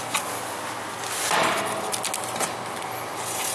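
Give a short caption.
Handling knocks and clicks as a garden hose with a brass fitting and an air chuck are moved around a tire on a concrete floor.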